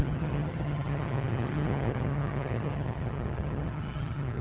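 Road traffic: motor vehicle engines running past with a steady hum and rush, and a vehicle horn sounding briefly near the end.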